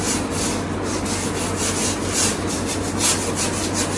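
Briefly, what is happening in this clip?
Paintbrush scrubbing paint onto a stretched canvas: short, irregular scratchy brush strokes coming in runs, over a steady low hum.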